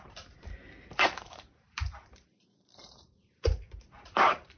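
Metal spoon scraping mashed potatoes out of a frying pan and knocking against a ceramic plate: a few short scrapes and taps, the loudest about a second in and near the end.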